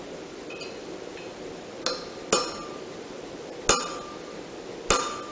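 A hammer strikes a flat-ended punch on red-hot steel over an anvil, driving the punch about halfway through the bar from one side. There are a couple of faint taps, then five ringing metallic blows at uneven intervals.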